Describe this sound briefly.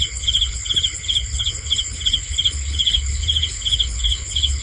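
Night insects.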